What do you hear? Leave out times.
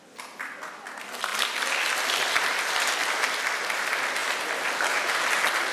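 Audience applauding.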